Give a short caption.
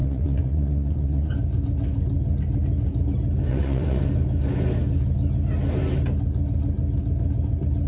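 Engine of a 1968 Dodge D300 tow truck running steadily.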